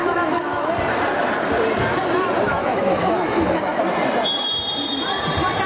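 Players and spectators calling out and chattering in a large sports hall during a volleyball rally, with a few sharp hits of the ball. Near the end a referee's whistle blows one steady high note for about a second and a half.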